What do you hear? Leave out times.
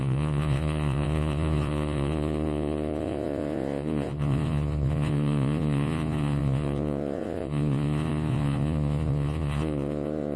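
KTM 690 SMC supermoto's single-cylinder engine heard from a camera mounted on the bike, revving up and falling back over and over as it accelerates and backs off around a track, with a few brief breaks in the sound.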